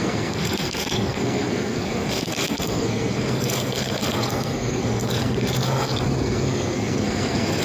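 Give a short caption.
Handling noise: an arm and sleeve rubbing against the camera while the angler reels, with scattered short scrapes and clicks over a steady outdoor hum.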